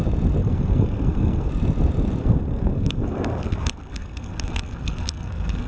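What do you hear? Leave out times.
Wind and road rumble on a bicycle-mounted camera while riding along an asphalt street.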